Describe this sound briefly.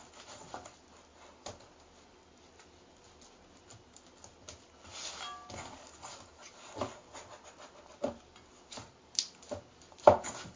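Hands mixing and folding wet ciabatta dough in a stainless steel bowl.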